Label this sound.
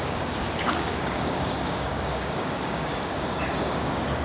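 water ambience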